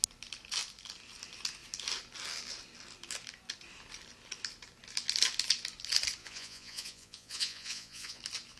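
Foil wrapper of a Pokémon card booster pack being crinkled and torn open by hand, an irregular crackling that is thickest a little past halfway.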